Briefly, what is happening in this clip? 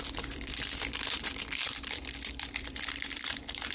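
Crinkling and tearing of a Bowman baseball card pack's wrapper as it is torn open.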